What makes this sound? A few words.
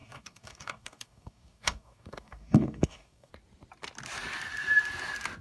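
cat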